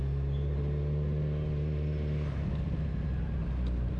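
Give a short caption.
Kawasaki Z1000's inline-four engine under way, its pitch climbing as it accelerates and dropping back at gear changes.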